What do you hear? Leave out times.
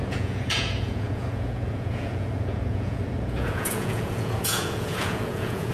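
Restaurant kitchen background.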